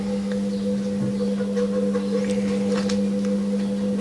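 A steady electrical hum, with a few faint clicks and taps of small plastic keyboard parts being handled.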